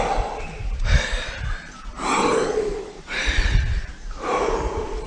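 A rock climber's heavy, hard breathing close to a helmet-mounted microphone, about one forceful breath a second from the strain of climbing a hard route. Low rumbles of wind or handling on the microphone come and go between breaths.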